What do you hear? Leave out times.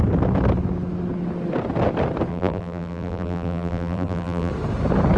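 Sport motorcycle engines running along at road speed under heavy wind buffeting on the microphone.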